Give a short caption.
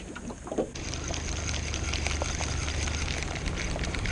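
Small boat on the water: irregular knocks and clicks of water against the hull and of rod and spinning reel being handled.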